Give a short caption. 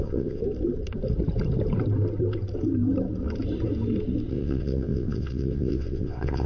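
Underwater recording of a diver: a continuous low rumble of water and bubbling.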